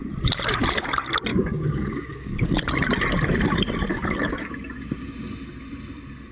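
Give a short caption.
Scuba regulator breathing underwater.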